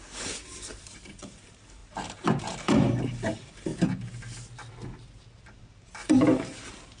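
Plastic power steering fluid reservoir being pried and pulled off its mounting bracket: scraping and rubbing with short plastic-and-metal knocks. The loudest knocks come a little over two seconds in and about six seconds in.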